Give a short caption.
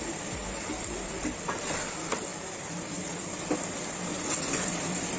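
Thick mushroom curry sizzling in an aluminium pot while a wooden spatula stirs it, with a few knocks and scrapes of the spatula against the pot.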